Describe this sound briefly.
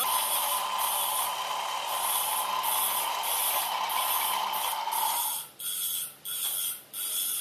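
Drill press running, its Forstner bit boring holes into a wooden block, with a steady motor whine and low hum.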